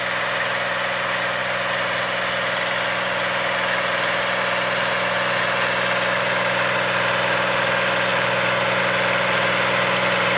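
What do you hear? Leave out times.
Tractor's diesel engine running steadily under load while pulling a seedbed cultivator, getting gradually louder as it approaches.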